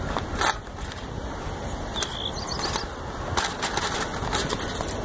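Wind rumbling on a phone's microphone while it is carried, with a few scattered clicks and rattles.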